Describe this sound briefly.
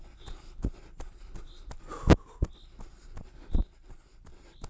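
Jolts and rattle of a camera and its mount carried fast down a bumpy forest dirt trail.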